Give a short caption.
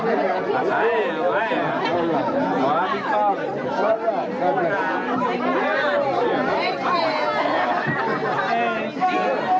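Several people talking at once: steady overlapping chatter of voices, none of it clear as single words.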